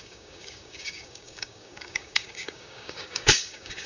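Small clicks and handling noise as the legs of a CM Storm Skorpion mouse bungee are pushed back into its body, with one louder knock about three and a half seconds in.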